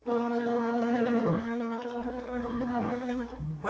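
A flying insect buzzing: a steady drone whose pitch wavers slightly. It starts about a quarter second in and stops just before the end.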